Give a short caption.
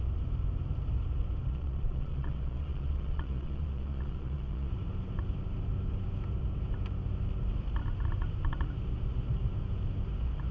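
Car driving on a wet road, heard inside the cabin: a steady low rumble of engine and tyres.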